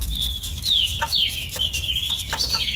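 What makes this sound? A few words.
birds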